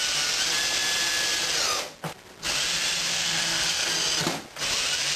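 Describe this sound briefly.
DeWalt cordless drill running into the plywood top of a box in four spells with short pauses between.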